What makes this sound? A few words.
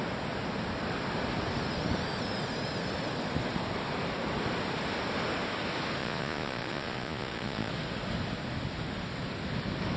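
ocean surf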